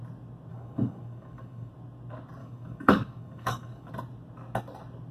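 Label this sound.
hand tools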